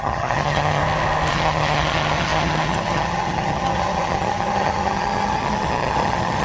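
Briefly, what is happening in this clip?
Kawasaki Zephyr's air-cooled inline-four engine running under way, heard from low on the front fork through steady wind and road rush.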